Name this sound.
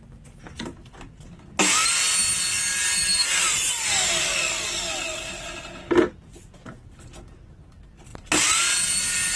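mitre saw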